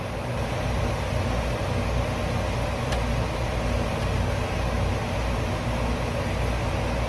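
Steady machine hum with hiss, even in level throughout, and a faint click about three seconds in.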